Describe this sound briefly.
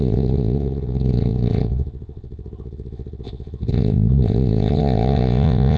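Trail motorcycle engines revving up and down again and again as the bikes fight for grip in deep mud ruts.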